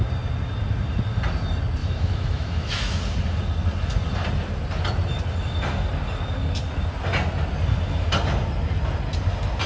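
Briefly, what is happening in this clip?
A train with a diesel locomotive running.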